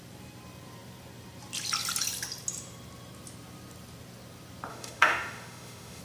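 Half a bowl of water poured into an empty nonstick kadai, a brief splash about two seconds in. A single short sharp sound follows about five seconds in, over a steady low hum.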